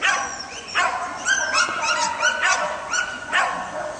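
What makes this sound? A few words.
dog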